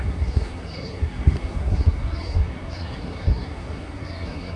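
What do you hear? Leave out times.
Wind buffeting the microphone in uneven low gusts, with a small bird chirping over and over in short, high, falling notes.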